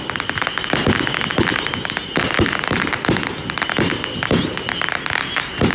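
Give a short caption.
Fireworks display: aerial shells bursting in a dense, unbroken run of bangs and crackles.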